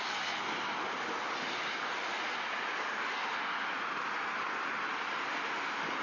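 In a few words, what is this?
jet airliner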